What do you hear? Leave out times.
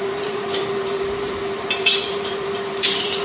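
TIG welding arc on a steel parasol-stand frame.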